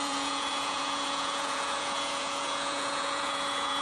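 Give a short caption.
A few clicks.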